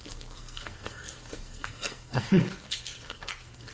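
Close-up mouth sounds of people eating turkey leg meat and fries: soft chewing with many faint wet clicks and smacks. A brief, louder low sound comes about two and a half seconds in.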